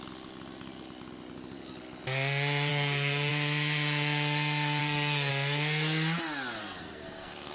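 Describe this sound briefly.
Gas chainsaw running at a low idle.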